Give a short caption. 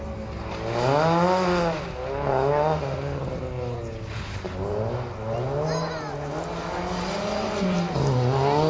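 A competition Opel Astra F hatchback driven hard round a tight asphalt course: its engine revs rise and fall again and again as it accelerates, lifts and accelerates between turns.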